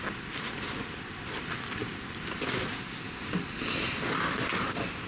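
Fabric drawstring bags being handled: cloth rustling with light clicks and clinks as one bag is put down and the next is reached for, busier and louder about three and a half seconds in.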